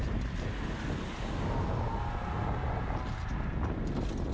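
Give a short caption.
Wind rumbling on the microphone of a cyclist's camera while riding, over the tyre and engine noise of street traffic.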